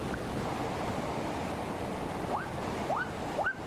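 Rushing water of a swollen, fast-flowing stream over rocks, a steady roar. From about halfway in, several short rising calls cut in over it.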